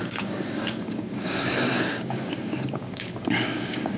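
A person chewing a mouthful of sweet potato, with a few sharp clicks of a fork against a plastic food container, two of them near the start and one near the end.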